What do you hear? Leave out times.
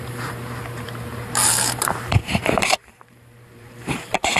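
Handling noise from fighting a largemouth bass from a kayak.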